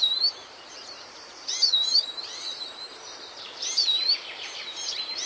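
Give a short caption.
Eurasian siskin calling.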